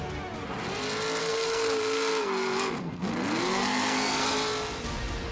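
Short-course off-road race truck engine revving high. About halfway through the revs drop sharply, then climb back up.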